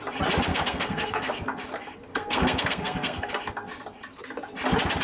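Victa two-stroke lawnmower engine being cranked on its recoil pull-cord starter, with a compression gauge in place of the spark plug: three pulls, each about a second and a half of rapid chattering turnover, with short pauses between.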